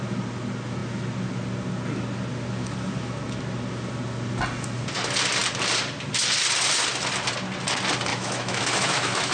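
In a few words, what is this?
aluminum foil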